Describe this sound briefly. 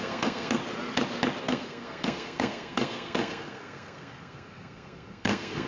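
Dominator 'July's Surprise' 200-gram firework cake firing red and white comets out of a hissing fountain.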